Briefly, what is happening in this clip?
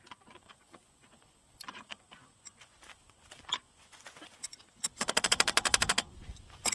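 Wrench and steel hitch parts clinking and clicking as a hydraulic top link is bolted onto a compact tractor's three-point hitch. Scattered metal taps are broken by a few short rattling runs.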